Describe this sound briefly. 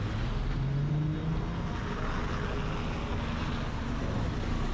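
Red London double-decker buses pulling past at close range.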